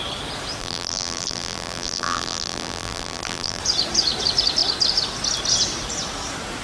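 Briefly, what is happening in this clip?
Small birds chirping and twittering in quick high trills throughout, with a few short lower notes now and then, over a faint outdoor background hiss.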